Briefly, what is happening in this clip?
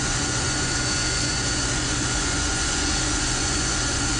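Boeing 747-200F turbofan engines running steadily at idle: a loud, even rumble with a high, constant whine over it.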